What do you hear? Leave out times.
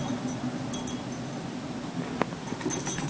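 A Yorkshire terrier's claws clicking on a hardwood floor and its ID tag jingling as it moves about: scattered faint clicks and taps.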